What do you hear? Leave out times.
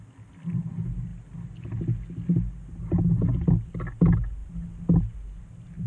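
Small waves slapping against a kayak hull and wind buffeting the bow-mounted camera's microphone, a rough, uneven rumble.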